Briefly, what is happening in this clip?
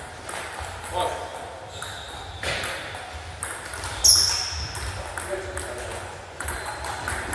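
Table tennis rallies: a celluloid-type ball clicking sharply off rubber-faced bats and the table, in bursts of several quick hits, ringing slightly in a large hall.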